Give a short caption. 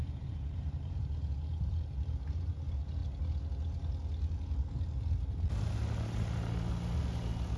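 Piston engine of a small single-engine high-wing propeller plane running at low taxi power, a steady low drone.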